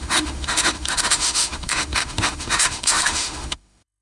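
Fountain pen nib scratching across paper in quick, irregular strokes as a cursive signature is written. The scratching cuts off shortly before the end.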